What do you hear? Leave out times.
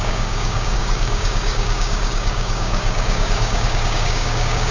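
ZAZ Tavria's four-cylinder petrol engine running steadily.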